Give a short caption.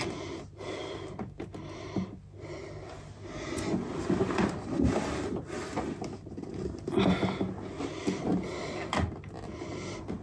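Picture frames handled against a wall: scattered light knocks, taps and scrapes as they are set down and shifted into place.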